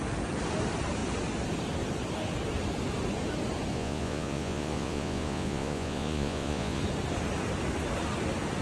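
Steady, loud rushing of fast-flowing river water, even and unbroken.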